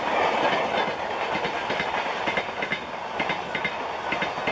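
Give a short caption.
An ALCo diesel locomotive of Indian Railways sounds its multi-tone horn in a held blast that cuts off.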